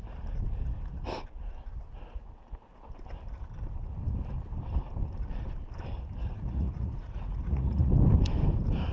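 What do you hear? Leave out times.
Mountain bike ridden over a rough dirt track, heard from a handlebar-mounted action camera.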